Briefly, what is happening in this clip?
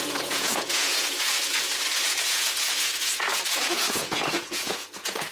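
Plastic packaging wrap crinkling and rustling as it is handled and pulled out of a cardboard box, with a few light knocks.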